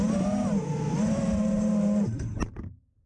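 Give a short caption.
FPV freestyle quadcopter's brushless motors and propellers buzzing, the pitch rising and falling as the throttle changes.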